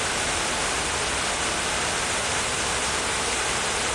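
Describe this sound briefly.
Steady, unchanging hiss of background noise.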